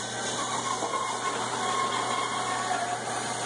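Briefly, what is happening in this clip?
Band saw running and cutting lengthwise through a thick wooden board, a steady dense mechanical noise.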